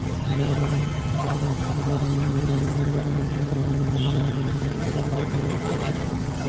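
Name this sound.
car horn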